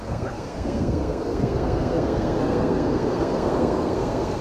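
Ocean surf breaking and washing up the beach, swelling about half a second in and easing near the end, with wind buffeting the microphone.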